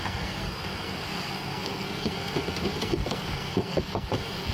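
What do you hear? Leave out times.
Chevrolet Silverado pickup running at a steady idle.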